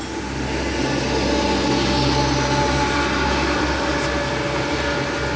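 Outdoor rumble of gusting wind and city traffic, swelling about a second in and then holding steady, with a faint hum running through it.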